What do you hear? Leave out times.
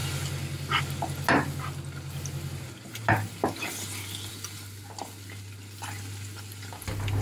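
Wooden spoon stirring thick pumpkin halva in a nonstick pan, with a faint sizzle as syrup is poured into the hot toasted flour and butter. There are a few sharp knocks of the spoon against the pan.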